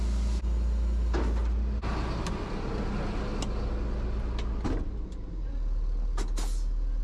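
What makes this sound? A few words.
truck engine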